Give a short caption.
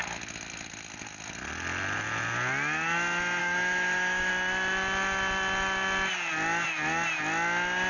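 Small Maruyama brush-cutter engine running.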